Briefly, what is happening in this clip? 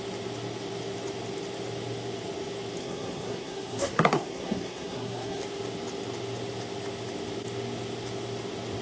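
Steady low hum with a faint hiss, like a fan or appliance running, under faint slurping and chewing of stir-fried rice noodles.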